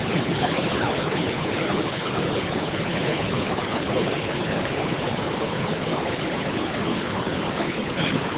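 Floodwater rushing across a road in a fast current, a steady, unbroken rushing noise.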